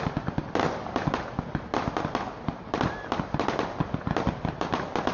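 Starmine fireworks display: shells launched and bursting in rapid succession, an irregular string of sharp bangs and pops several a second over a continuous crackling hiss.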